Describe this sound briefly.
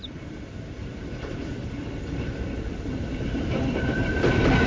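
Ueda Kōtsū 'Marumado' round-window electric car MoHa 5253 passing close by.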